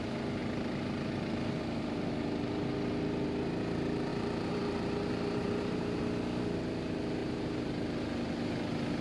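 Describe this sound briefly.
ATV engine running steadily at cruising speed, heard from on board while riding.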